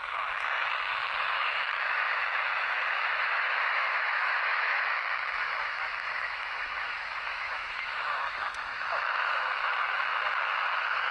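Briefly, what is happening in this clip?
Handheld FM radio's speaker hissing with static while tuned to the AO-51 amateur satellite downlink.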